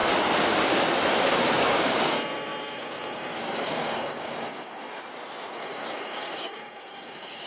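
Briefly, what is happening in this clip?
Empty intermodal container flat wagons of a freight train rolling past close by, wheels running over the rails.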